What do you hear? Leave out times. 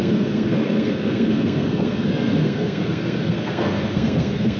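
Ghost train ride car rolling along its track: a steady rumble with occasional sharp knocks and clatters.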